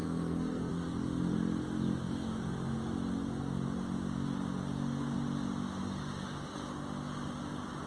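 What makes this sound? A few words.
engine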